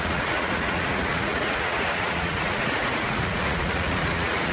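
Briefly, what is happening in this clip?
Floodwater rushing through the open spillway gates of Carpenter Dam and churning downstream, a steady loud rush with wind buffeting the microphone.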